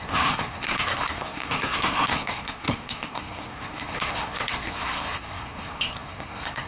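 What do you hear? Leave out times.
Sheet of paper being folded and creased by hand, with soft irregular rustles, crinkles and short clicks as fingers press the folds flat against a wooden tabletop.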